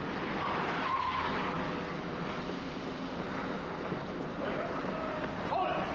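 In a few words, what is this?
car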